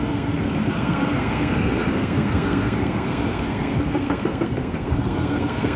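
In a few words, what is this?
train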